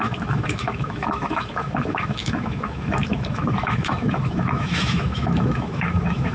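Spiced meat sauce bubbling in a pan on the stove, with scattered small pops and sputters over a faint hiss as oil is poured into the boiling liquid.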